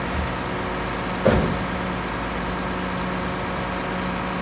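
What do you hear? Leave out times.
Mack LEU garbage truck's diesel engine running.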